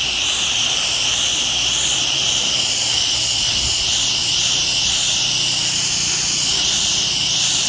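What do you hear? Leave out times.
Steady hiss of a wide fan spray from a pressure-washer gun and wand as it wets vinyl house siding.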